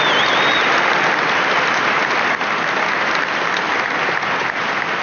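Large hall audience applauding, the clapping slowly dying away.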